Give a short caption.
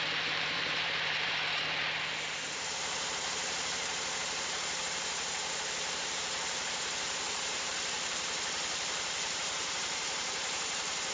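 Large band sawmill running with its blade cutting through a big timber: a loud, steady mix of saw noise and drive machinery.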